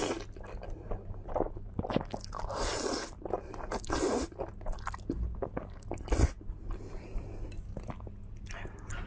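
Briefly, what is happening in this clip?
Close-miked eating.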